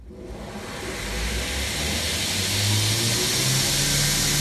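Shop-built 2x72 belt grinder, driven by a 2.5 hp DC treadmill motor, spinning up from a stop as its speed knob is turned. The hiss of the 60-grit belt grows louder over about three seconds, with a low motor hum rising in pitch underneath, then it runs steady.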